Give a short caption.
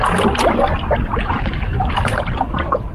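Choppy water lapping and splashing against the hull of a bass boat in irregular bursts.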